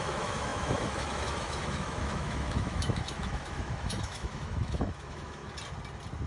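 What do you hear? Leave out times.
John Deere tractor's diesel engine running steadily as it pulls a scraper land leveler across dry soil, with a rushing noise and scattered crackles over the engine hum.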